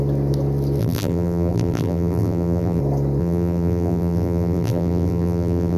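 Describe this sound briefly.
Aquarium pump running with a steady, even hum and a faint watery trickle.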